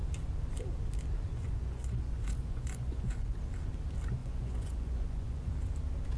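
Plastic spatula scraping through epoxy resin over a shattered phone screen, with faint, irregular little crunches where it catches on protruding bits of broken glass.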